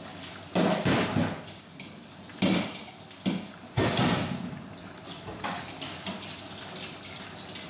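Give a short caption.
Rice and chicken boiling in broth in an uncovered pot, bubbling in irregular loud blurps while the rice takes up the water.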